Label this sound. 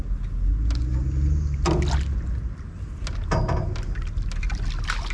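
fish splash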